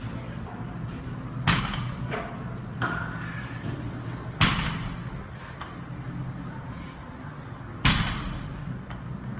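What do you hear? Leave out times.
Barbell loaded with Eleiko bumper plates set down on a lifting platform between deadlift reps.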